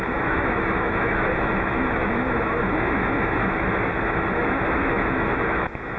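Shortwave transceiver receiving on 27.520 MHz: loud steady hiss and static with a weak distant station's voice buried in it, too faint to make out. The noise dips briefly just after the start and again about five and a half seconds in.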